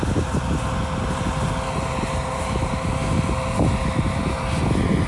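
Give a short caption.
SHERP ATV's diesel engine running steadily with a constant hum as the vehicle drives slowly across snow, under heavy wind buffeting on the microphone.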